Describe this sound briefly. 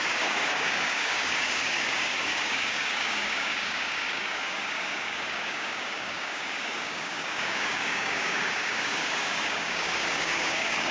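Traffic on a flooded road: a steady rushing hiss of car tyres through standing water, with engines running low underneath.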